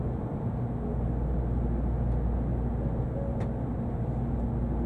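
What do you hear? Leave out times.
Steady low hum and rumble inside a stationary N700 Shinkansen passenger car standing at a station platform.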